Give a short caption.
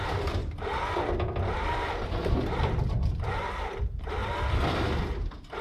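Winch running under load, pulling a cut steel flatbed section up onto a trailer.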